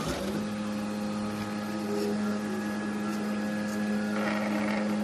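FDM 3D printer's stepper motors running while it prints, a steady low whine with even overtones that sets in about half a second in.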